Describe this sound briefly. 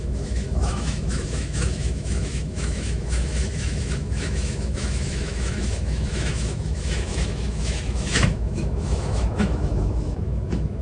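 Kitchen knife scraping and slicing along the skin of a hiramasa (yellowtail amberjack) fillet on a plastic cutting board as the skin is cut away, a run of irregular soft scratches and swishes.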